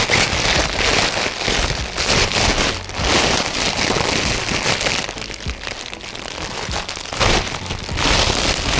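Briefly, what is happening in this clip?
Plastic packaging crinkling and rustling as a parcel is unwrapped by hand, with sharper crackles now and then.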